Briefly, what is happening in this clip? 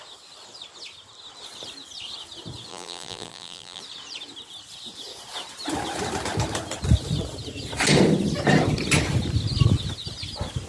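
A flock of young chicks peeping, a dense chorus of short high peeps.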